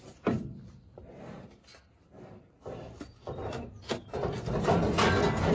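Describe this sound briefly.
Heifer shifting in a wooden cattle chute, her body and hooves knocking against the boards.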